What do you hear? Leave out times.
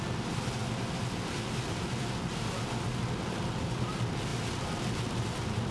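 Heavy rain falling on a moving car's windscreen and body, with steady engine and wet-road tyre noise heard from inside the cabin.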